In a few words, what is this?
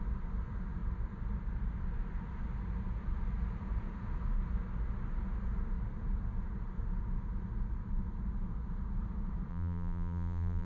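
car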